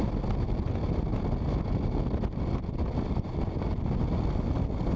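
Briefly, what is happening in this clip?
Car engine accelerating hard.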